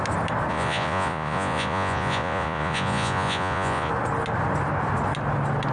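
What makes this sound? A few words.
fluid extractor pump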